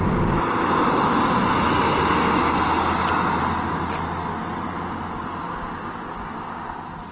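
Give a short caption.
Car driving on a road.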